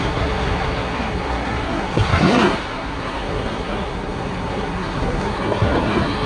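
Sea surf washing onto the beach in a steady rush, with wind buffeting the microphone; briefly louder about two seconds in.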